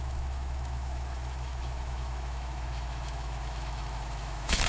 reel to reel tape machine start stop rewind with spinout flappy
flappy, tape, spinout, rewind, reel, stop, machine, start